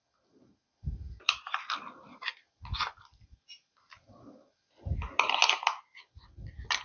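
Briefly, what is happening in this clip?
A plastic tub of sour cream being opened and emptied over a stainless steel mixing bowl.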